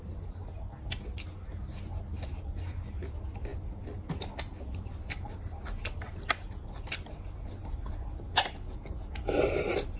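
Close-up eating and handling sounds: scattered small clicks and ticks of fingers and snail shells, then a short slurping suck about nine seconds in as a stir-fried snail is sucked out of its shell. A low steady hum runs underneath.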